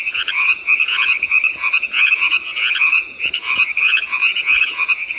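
A chorus of frogs calling: many short, pulsed croaks overlapping in a steady run, about two calls a second.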